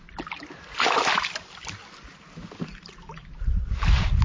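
A hooked northern pike thrashing at the surface beside a canoe: one loud splash about half a second in. Near the end, water sloshing against the hull with a low rumble.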